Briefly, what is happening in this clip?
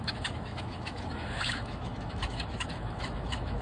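A flock of Brewer's blackbirds, European starlings and sparrows feeding right beside the microphone: a dense run of quick, sharp pecking taps on pavement that thins out in the later part, over a low rumble.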